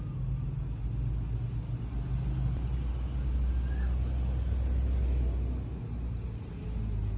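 Steady low rumble of outdoor background noise with a faint hiss above it, swelling a little in the middle and easing off near the end.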